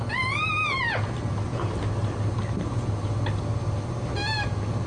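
Newborn Cairn Terrier puppies crying with thin, kitten-like squeals: a long one near the start that rises and then falls, a shorter one just past halfway and a brief one near the end.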